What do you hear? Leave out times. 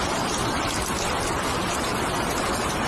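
Steady rain falling, an even hiss with scattered sharp ticks of individual drops.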